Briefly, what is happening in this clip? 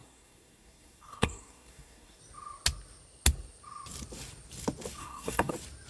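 A stone roller knocks down onto fresh turmeric roots on a granite grinding slab.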